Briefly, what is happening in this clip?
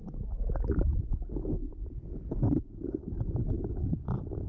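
Muffled underwater noise of water moving around a GoPro camera housing as it is carried along a fouled hull. A steady low rumble runs throughout.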